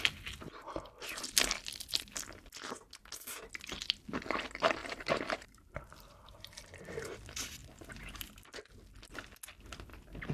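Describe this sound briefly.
Close-miked eating: a person biting into a cheeseburger and spicy barbecue-glazed chicken and chewing, with many irregular crisp bite and chew noises.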